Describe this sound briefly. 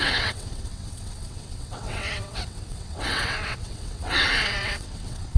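European hedgehog screaming in distress as a European badger bites into it.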